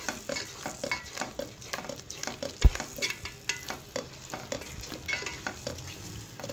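Spoon stirring thick semolina halwa in a metal pot, a run of scrapes and light clicks against the pot with a soft sizzle of the oil underneath, as the halwa cooks down until the ghee separates. One sharp knock of the spoon on the pot about two and a half seconds in.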